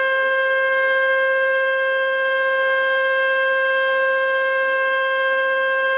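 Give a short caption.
Nuclear power station's pole-mounted outdoor warning siren sounding a steady, unwavering tone during a siren test.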